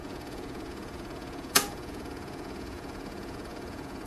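Steady hiss and hum of the line noise on a recorded 911 phone call, with one sharp click a little under two seconds in.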